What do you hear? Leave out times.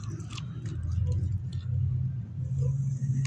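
Beagle chewing raw chicken breast on the bone: a few separate sharp crunches of bone.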